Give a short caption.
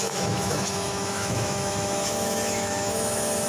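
Haitian plastic injection molding machine running, a steady machine hum made of several held tones over a noisy drone.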